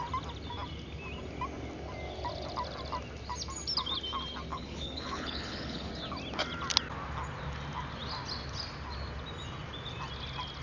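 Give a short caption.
Frogs croaking in a spring pond chorus: many short, quiet croaks repeating over one another, with higher trilling calls above them. A single sharp click sounds late on.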